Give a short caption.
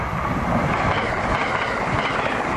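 A 681/683-series limited express electric train passing at speed, its sound building as it approaches.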